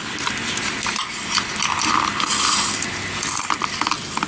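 Tape being pulled off a small handheld tape dispenser and torn, with a run of small clicks and crinkles from the dispenser, tape and paper being handled. Short rasping stretches come about a second in and again around two seconds in.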